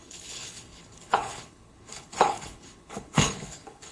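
A kitchen knife chopping vegetables on a wooden cutting board: three sharp chops about a second apart, the last one the heaviest.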